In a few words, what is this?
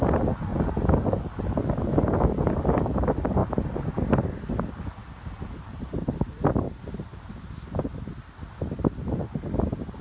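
wind noise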